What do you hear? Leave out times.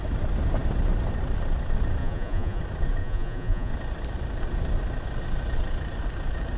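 Distant minibus engine running as the van backs down a steep dirt slope after failing to make the climb: an uneven low rumble with a faint hiss.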